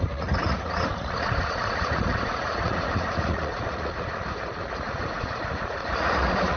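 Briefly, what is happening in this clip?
School bus diesel engine running.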